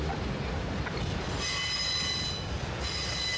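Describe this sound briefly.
Freight train of autorack cars rolling past with a steady low rumble of wheels on rail.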